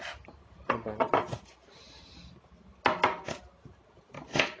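A kitchen knife knocking on a wooden cutting board while slicing vegetables, in short irregular runs of strokes.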